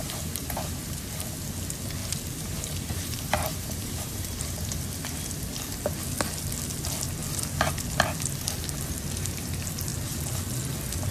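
Pork belly, garlic and onion sizzling in hot oil in a nonstick frying pan, with scattered clicks and scrapes as a spatula stirs them.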